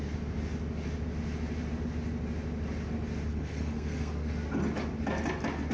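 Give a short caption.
Tracked excavator's diesel engine running steadily at a distance.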